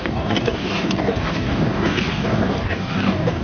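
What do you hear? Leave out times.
Sea water lapping and splashing against a moving kayak's plastic hull, with wind rumbling on the microphone.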